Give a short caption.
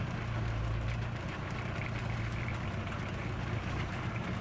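Tractor engine running steadily as the tractor moves with a cement mixer on its rear linkage.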